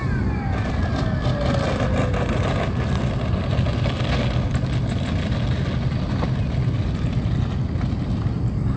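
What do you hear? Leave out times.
Electric motor and propeller of a radio-controlled LA-7 warbird model.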